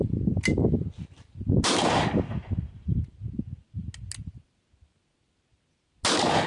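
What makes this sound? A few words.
revolver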